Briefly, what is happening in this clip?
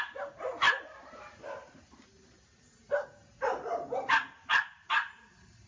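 Dog barking over and over: dozens of short, sharp barks, often two to four in quick succession, with brief pauses between the runs.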